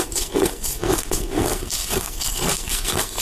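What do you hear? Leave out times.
Close-miked chewing and crunching of a mouthful of food.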